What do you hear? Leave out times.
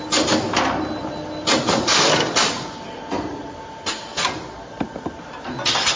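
Automatic paper tube recutting machine running.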